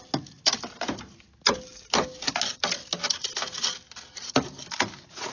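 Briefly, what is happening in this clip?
Car kick panel being pulled out of a rust-rotted footwell, with many irregular sharp cracks, crunches and rattles as brittle trim and rust break away.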